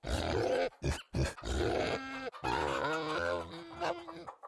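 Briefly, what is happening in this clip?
Pigs grunting in short, irregular bursts.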